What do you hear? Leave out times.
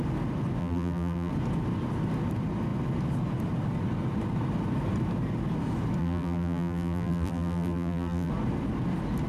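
Steady cabin noise of a Boeing 737-800 on final approach, heard from a window seat by the wing: a deep, even rumble of engines and airflow with flaps extended, with a faint steady whine above it.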